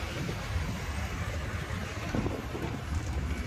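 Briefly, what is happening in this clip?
Road tourist train moving along a street, heard from inside one of its open carriages: a steady low rumble of the engine and tyres, with a few short knocks and rattles from the carriages.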